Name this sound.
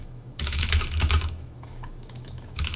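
computer keyboard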